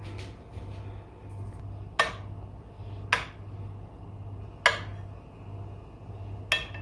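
Metal spoon clinking against a ceramic soup plate four times, about a second or more apart, while stirring thick soup; the last clink rings briefly. A steady low hum runs underneath.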